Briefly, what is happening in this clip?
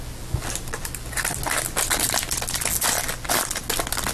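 Foil wrapper of a baseball card pack being torn open and crinkled by hand.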